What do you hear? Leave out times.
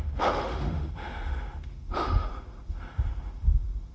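A person's breathing close to the microphone.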